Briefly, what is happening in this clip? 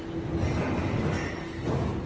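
Plywood paving-line machinery running: a steady hum and rumble with clanks.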